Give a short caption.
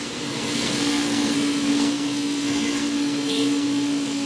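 Diesel engines of a Volvo EC210D crawler excavator and a loaded Tata dump truck running hard together as the excavator's bucket pushes the truck up a steep dirt slope it cannot climb alone.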